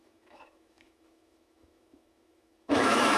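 Countertop blender switched on about two and a half seconds in after a near-quiet stretch, its motor starting abruptly and running loud and steady as it blends fruit and juice with the lid held down.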